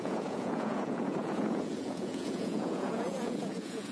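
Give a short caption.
Motorcycle engine running steadily while riding, mixed with road and wind noise.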